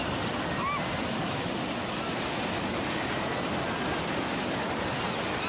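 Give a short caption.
Ocean surf breaking and washing on a beach, a steady rushing wash, with a few faint short high chirps in the first two-thirds.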